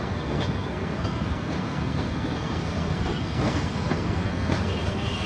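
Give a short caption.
EMD diesel locomotive running light over pointwork.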